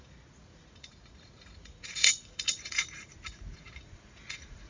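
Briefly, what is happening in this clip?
Metal fitting being handled in the centre hole of a large metal bell.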